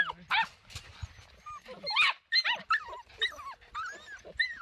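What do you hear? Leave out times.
A litter of Labrador puppies whining and yelping in short, high-pitched cries that rise and fall and overlap.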